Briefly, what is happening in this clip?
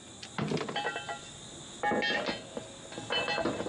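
The air-cleaner cover of a John Deere 9500 combine being fitted back over a new air filter and its centre wing nut done up: a few clusters of metal clinks and knocks, some ringing briefly.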